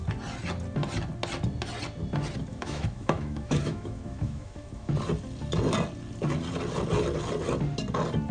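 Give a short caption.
A metal spatula scraping and stirring in a steel pot while cumin seeds, browned onions and green chillies sizzle in hot oil, with many short scrapes.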